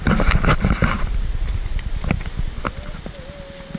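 Footsteps on a rocky dirt trail: irregular steps and knocks over a low rumble of wind on the microphone, thinning out in the second half. A faint thin wavering tone near the end.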